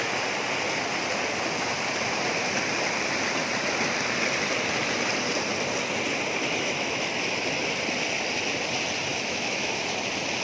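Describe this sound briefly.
Spring-fed mountain stream rushing and splashing over mossy rocks in a small cascade.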